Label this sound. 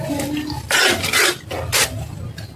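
rooster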